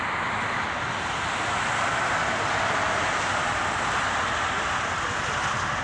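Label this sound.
road traffic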